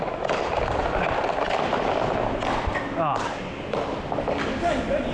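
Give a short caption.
Indoor inline hockey rink sounds: indistinct voices in the hall, with scattered knocks and clicks of sticks and pucks and the roll of inline skate wheels on the plastic tile floor.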